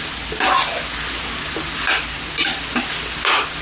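Metal spoon stirring diced pork and vegetables in a square copper-coloured frying pan, scraping against the pan about five times over a steady sizzle.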